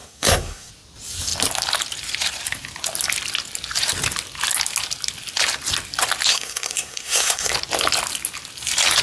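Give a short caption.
Jelly slime being worked by hand, giving a string of sharp, sticky clicks and pops.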